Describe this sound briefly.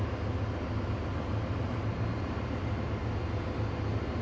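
Steady engine-room machinery noise: a loud, constant low hum with a rumbling haze above it, from the ship's generators and fans running while the main engine is stopped for scavenge inspection.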